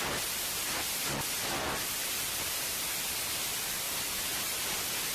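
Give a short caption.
Loud, steady hiss like static or white noise, starting abruptly out of silence and holding even throughout.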